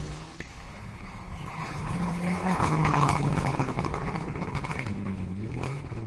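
Mitsubishi Lancer Evolution rally car's engine revving hard as it drives past, its pitch climbing and dropping several times through gear changes, loudest about three seconds in.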